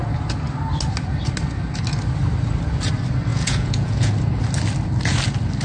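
A knife blade scraping and digging into gravelly, crumbly soil, with irregular sharp scratches and crunches coming several times a second, over a steady low rumble.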